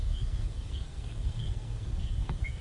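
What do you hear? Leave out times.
Low wind rumble over a steady background chorus of many short, high chirping calls from small frogs and birds around the pond.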